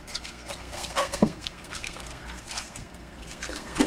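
Blue painter's tape being peeled off a wooden box, giving a run of light, irregular crackles and ticks with a couple of brief squeaks a little over half a second in.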